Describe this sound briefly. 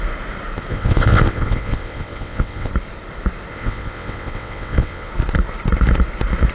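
Mountain bike rolling fast down a gravel trail: tyres crunching and the bike rattling over bumps, with frequent sharp knocks.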